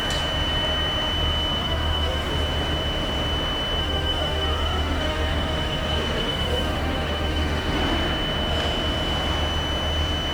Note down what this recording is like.
PAS - Parcours Audoi Sensible, écouter la gare, dedans/dehors, Soundwalk, listening to Station, indoor, outdoor.